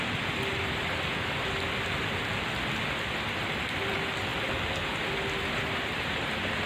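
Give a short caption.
Steady rain falling on palm fronds, trees and lawn: an even hiss that keeps up at the same level throughout.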